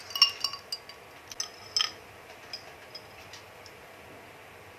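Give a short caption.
Ice cubes clinking against a glass as an iced latte is stirred with a straw: a quick run of light clinks with a glassy ring.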